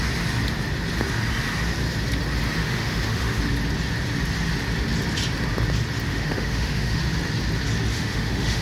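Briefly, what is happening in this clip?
Goods train of covered box wagons rolling past: a steady rumble of steel wheels on the rails, with a thin high tone running through it and a few sharp clicks.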